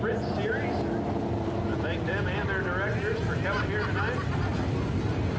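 Winged dirt sprint car's V8 engine running at low speed as the car rolls along, with people's voices talking over it.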